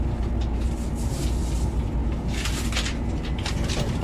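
Cabin ambience of a Tohoku Shinkansen carriage standing at the platform: a steady low rumble with a constant hum from the train's onboard equipment, and a few soft rustles of clothing or handling in between.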